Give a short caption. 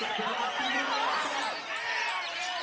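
Dense chorus of caged songbirds singing at once, white-rumped shamas among them, with many overlapping whistles and chattering phrases.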